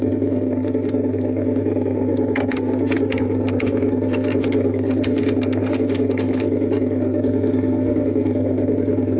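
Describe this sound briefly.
Coin-operated motorbike kiddie ride playing a loud, steady motorbike engine drone through its speaker.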